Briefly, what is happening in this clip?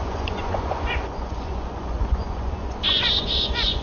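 Black-capped chickadees giving their dee-dee-dee mobbing calls in repeated quick runs, harassing a roosting barred owl.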